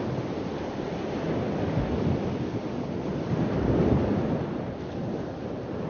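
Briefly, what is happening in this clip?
Ocean surf.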